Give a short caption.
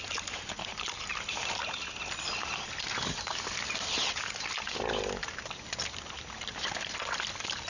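Wild boar rooting with its snout in shallow muddy water.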